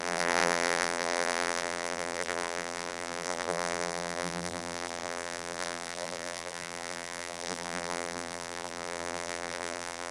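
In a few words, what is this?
waves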